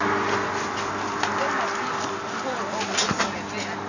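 A steady engine hum, typical of a vehicle idling, with low voices talking and a couple of short knocks, one about one and a half seconds in and another near the end.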